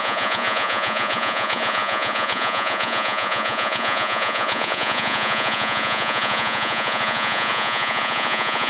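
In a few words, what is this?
diesel engine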